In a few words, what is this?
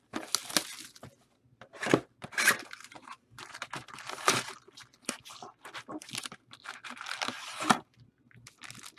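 card wrapper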